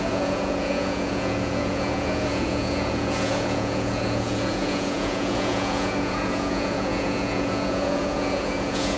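Steady mechanical rumble with a constant low hum, like a running vehicle heard from on board, broken by short bursts of rattling about three seconds in and again near the end.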